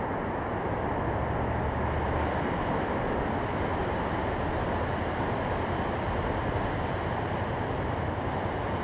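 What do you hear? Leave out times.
Ocean surf breaking and washing up the beach in a steady rush.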